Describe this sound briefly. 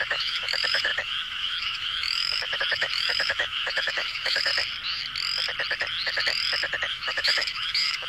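Chorus of many frogs calling at once.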